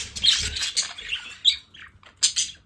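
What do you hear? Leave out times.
A flock of pet budgerigars chattering.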